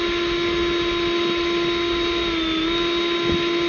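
Cordless battery-powered leaf blower running at full speed, a steady high whine, its thrust pushing a small flat car along a miniature railway track. The pitch sags briefly about three seconds in, and there is a faint knock just after.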